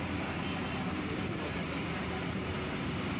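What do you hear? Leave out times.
Steady engine, tyre and wind noise of a moving bus, heard through an open window as it drives along a winding hill road.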